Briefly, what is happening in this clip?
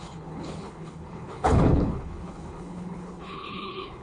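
Electric train's sliding doors inside the carriage.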